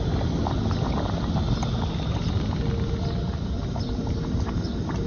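KOVEA camping gas stove burning under a pot of boiling soup: a steady low rumble with small scattered pops.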